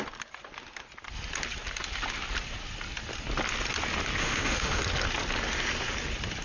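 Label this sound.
mountain bike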